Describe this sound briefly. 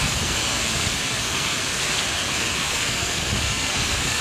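Heavy rain pouring steadily.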